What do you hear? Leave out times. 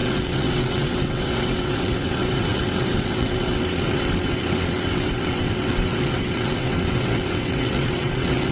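Boat engine running at a steady cruising speed with an unchanging hum, over a steady hiss of water and wind.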